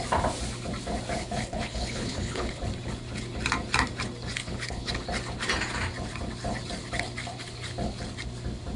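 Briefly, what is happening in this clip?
Chopsticks scraping and tapping against a small frying pan in quick, irregular strokes while beaten egg is stirred and scrambled over low heat for an omelette, over a steady low hum.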